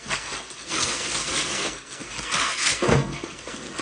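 Wrapping paper rustling and tearing as a gift box is unwrapped, with a short low thump about three seconds in.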